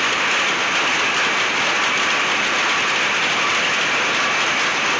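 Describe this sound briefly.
Many power looms running at once in a loom shed: a loud, dense, steady clatter of rapid beats, with a faint steady whine through it.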